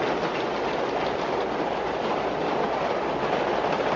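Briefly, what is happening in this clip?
Subway train running, heard from inside the car: a steady rumble and clatter of wheels on the rails.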